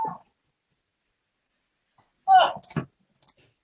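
Video-call audio that drops to dead silence between brief wordless voice sounds, one right at the start and another about two and a half seconds in, followed by two quick faint clicks.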